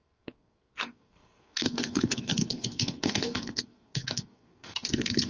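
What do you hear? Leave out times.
Typing on a computer keyboard.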